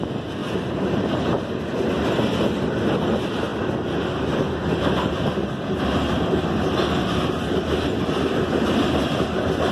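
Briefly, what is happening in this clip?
Freight train of covered hopper cars rolling past: loud, steady rumble and clatter of steel wheels on the rails.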